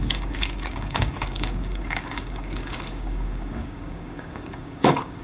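Wrapper crinkling as it is peeled off a plastic surprise-egg capsule, then a single sharp plastic snap about four and a half seconds in as the capsule is pulled open.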